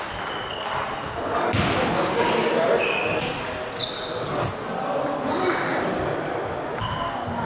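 Table tennis hall ambience: table tennis balls clicking off bats and tables, short high squeaks of shoes on the hall floor, and background voices, all echoing in a large hall.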